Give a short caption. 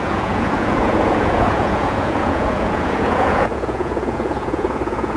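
Steady outdoor background noise, a hiss and rumble without any clear single source.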